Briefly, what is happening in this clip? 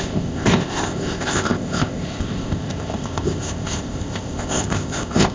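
Cardboard shipping box being cut open and handled: irregular scrapes, crackles and sharp knocks of cardboard and packaging, over a steady low hum.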